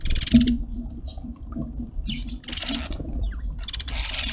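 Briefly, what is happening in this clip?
Small birds at a feeder chirping and calling: a steady run of short, sharp chirps.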